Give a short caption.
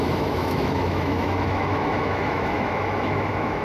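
Class 319 electric multiple unit pulling away past a platform, its running noise with a low steady hum fading gradually as it moves off into the distance.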